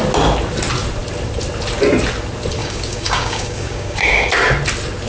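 A metal spoon stirring diced tomato into mashed avocado in a stone mortar: wet squishing with a few sharp clicks of the spoon against the bowl, the loudest two about four seconds in.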